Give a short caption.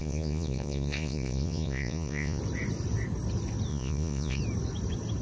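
Outdoor ambience of insects trilling steadily in a high, fast-pulsing drone, with a few short bird chirps scattered through it over a low, steady background rumble.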